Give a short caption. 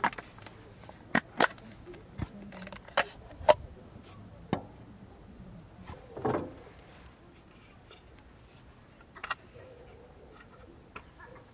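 Camping cookware and small gear being unpacked by hand from a soft-sided bag: metal pots and utensils clinking and knocking, items set down on a wooden deck, with rustling of the bag in between.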